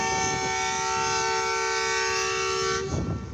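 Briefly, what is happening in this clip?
Diesel locomotive air horn of a ZCU-30 sounding one long chord of several notes as the coal freight train departs.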